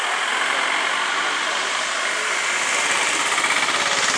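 A motor vehicle's engine running close by, a steady, finely pulsing sound.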